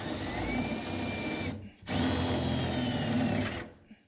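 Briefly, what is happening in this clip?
Power drill with a 5/16-inch bit running under load as it bores through the brace's mounting holes in the car's underside. It makes two runs.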